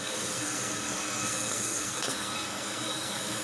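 Steady fan-like hiss with a faint high steady whine, broken by a single short click about two seconds in.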